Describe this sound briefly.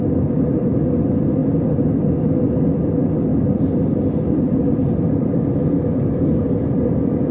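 Jet airliner cabin noise in flight, heard from a window seat over the wing: a steady rumble of engines and airflow with a constant hum in it, unchanging throughout.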